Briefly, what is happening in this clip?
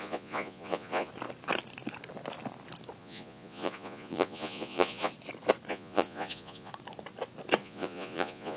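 Close-up eating sounds of a person chewing pan-fried gyoza and tuna kimchi.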